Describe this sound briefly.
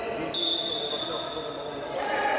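A handball bouncing and players' shoes on a wooden sports-hall court, with echoing voices from the hall.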